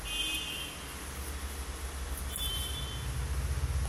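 Road traffic: a low vehicle engine rumble that grows louder toward the end, with two short high horn toots, one just after the start and one past two and a half seconds.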